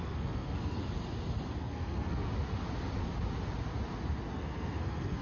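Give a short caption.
Rough ocean surf breaking and churning white over rocky shore ledges: a steady, unbroken rush of water, heavy in the low end.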